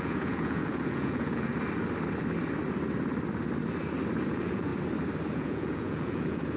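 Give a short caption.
Several CH-47 Chinook helicopters running on the ground with their tandem rotors turning, a steady, loud rotor and turbine drone.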